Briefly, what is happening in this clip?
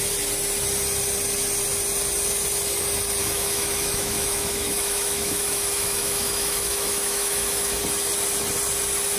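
Numatic George cylinder vacuum cleaner running steadily: an even rush of airflow with a steady motor tone over it.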